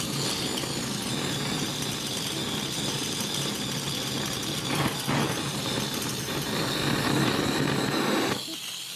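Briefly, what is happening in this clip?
Gas burner flame burning steadily, a continuous rushing noise with a faint high whistle and a few brief surges, as it fires a platinum overglaze onto a ceramic bowl.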